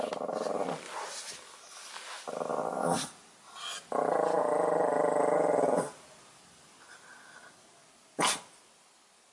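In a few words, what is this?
dog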